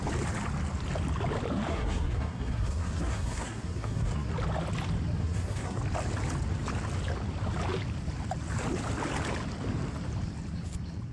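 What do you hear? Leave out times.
Paddle strokes splashing and water lapping against an inflatable kayak as it is paddled along, with wind rumbling on the microphone.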